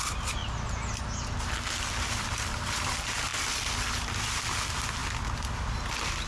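Dry crack-resistant concrete mix pouring and sliding out of a bag into a wooden form: a gritty, granular hiss that comes in irregular surges. A steady low rumble runs underneath.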